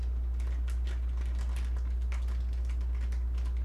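Plastic instant-ramen bag crinkling in irregular crackles as it is pinched shut and clipped with unsplit wooden chopsticks. A steady low hum runs underneath.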